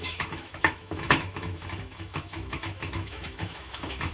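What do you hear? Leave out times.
A wooden spoon stirring and scraping tomato and pepper paste as it fries in oil in a stainless steel pot. A soft sizzle runs under frequent small clicks and scrapes of the spoon on the pot.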